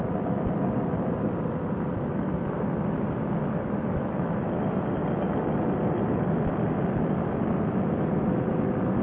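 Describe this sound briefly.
Paramotor engine and propeller running steadily in flight: a continuous drone with a faint hum, heard through a helmet intercom microphone that cuts off the upper frequencies.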